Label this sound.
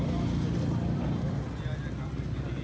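engine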